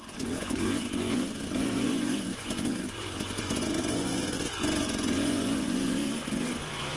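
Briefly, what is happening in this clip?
Off-road dirt bike engine ridden hard on a wooded hare scramble trail, its pitch rising and falling as the throttle is worked.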